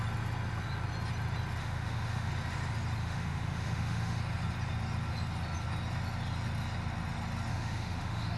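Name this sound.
bulldozer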